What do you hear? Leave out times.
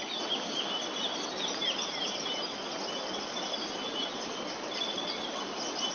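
Many birds chirping and calling together, with a steady high trill running underneath.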